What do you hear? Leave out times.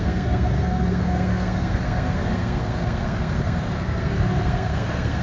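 Japanese mini dump truck's small gasoline engine idling steadily.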